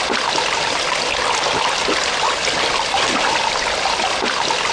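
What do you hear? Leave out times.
Shallow rocky stream trickling and babbling steadily.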